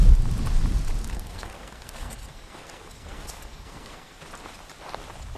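Wind buffeting the microphone for about the first second and a half, then quieter footsteps of people walking on dry grass and sandy ground.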